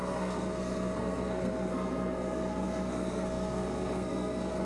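Zoomlion ZE370E excavator's diesel engine and hydraulics running steadily as the boom moves a mulcher head, with a steady whine over the engine note.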